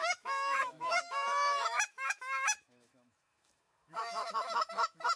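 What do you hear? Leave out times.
Geese honking, many overlapping calls with some longer drawn-out honks.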